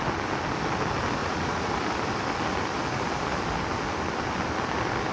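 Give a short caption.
Heavy rain falling steadily.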